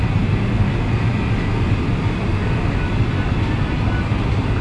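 Steady low ambient rumble with a faint murmur above it, unbroken throughout.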